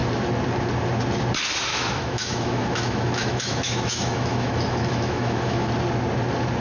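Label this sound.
rifle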